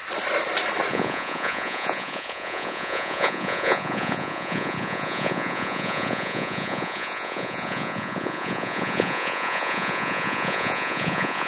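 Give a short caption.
Wood lathe running while a hand-held turning chisel cuts into a spinning glued-up blank of coloured wood layers.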